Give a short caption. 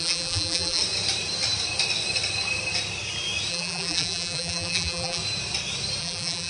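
Small toy coaxial RC helicopter's electric rotor motors whining as it flies, the high pitch dipping briefly and climbing back several times, with occasional sharp clicks.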